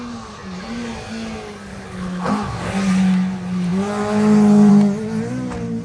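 Rally car coming flat out down the stage and passing close by, its engine revving hard. The engine note breaks briefly about two seconds in as it changes gear, is loudest around four and a half seconds in as the car goes by, then eases away.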